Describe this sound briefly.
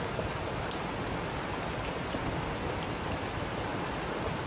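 Steady rain falling, a dense even hiss, with a few sharp ticks of single drops striking a hard surface.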